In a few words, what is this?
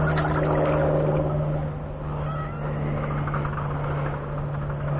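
engine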